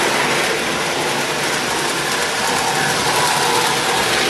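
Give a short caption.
Lionel toy train, a diesel locomotive pulling flatcars and a caboose, running on three-rail tubular O27 track: a steady motor hum and wheel clatter over the rail joints.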